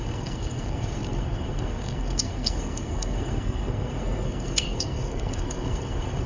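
Small scissors snipping a few times, with short sharp clicks about two and a half seconds in and a louder one near five seconds. They are cutting the petals off a male watermelon flower to bare it for hand pollination.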